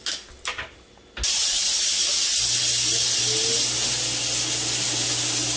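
Kitchen range hood fan switched on about one and a half seconds in: a sudden, steady rushing hiss, with a low motor hum joining about a second later.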